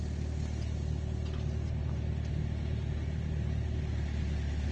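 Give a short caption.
Car engine and tyre noise heard from inside the cabin while driving: a steady low hum.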